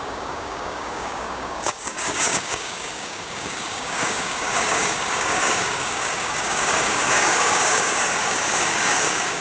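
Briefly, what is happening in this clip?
A 1989-vintage ground firework going off.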